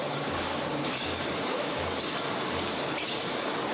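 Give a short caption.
Automatic screw-making machine running, fed by a vibratory bowl feeder.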